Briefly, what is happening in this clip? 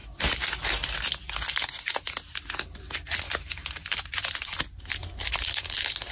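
Plastic chocolate-bar wrapper being torn open and peeled back by hand.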